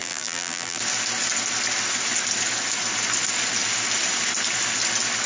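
Steady rain falling, an even hiss with scattered ticks of individual drops, over a faint steady low hum.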